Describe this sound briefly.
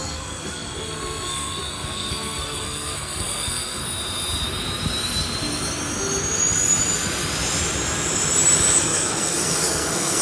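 The Basler BT-67's number 2 engine, a Pratt & Whitney Canada PT6A-67R turboprop, starting up. A high whine climbs steadily in pitch as the turbine spools up, and the sound grows louder, ending in a fuller, steady rush as the engine settles at idle.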